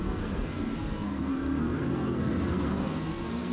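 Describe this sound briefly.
A motor vehicle's engine running close by, steady with a slight rise and fall in pitch, over a low rumble.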